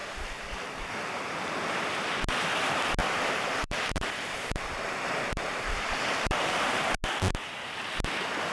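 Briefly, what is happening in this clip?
Loud, steady rush of small sea waves washing onto a sandy beach, broken by many brief crackles and dropouts.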